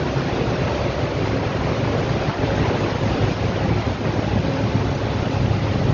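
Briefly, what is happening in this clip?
Star Ferry's engine running with a steady low drone under the rush of harbour water and wind on the microphone.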